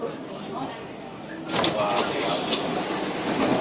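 Passenger voices and general bustle inside a metro car standing at a station with its doors open, over the car's steady running hum. The noise grows louder about two seconds in.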